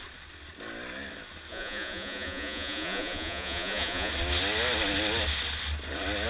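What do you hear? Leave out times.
Enduro dirt bike engine under way, its pitch rising and falling as the throttle is worked.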